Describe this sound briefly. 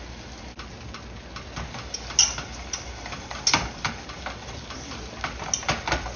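Wire whisk clicking and scraping against a nonstick saucepan as flour is whisked into melted butter for a roux, over a faint sizzle.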